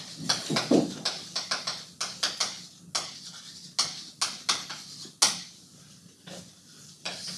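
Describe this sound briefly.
Chalk writing on a blackboard.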